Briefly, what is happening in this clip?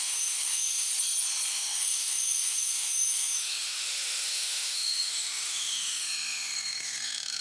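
Angle grinder with a diamond cup wheel grinding down a bulge on a concrete step, a steady loud grinding over a high motor whine whose pitch sags and recovers under load.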